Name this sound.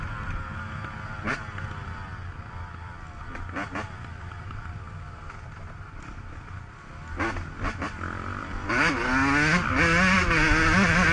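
dirt bike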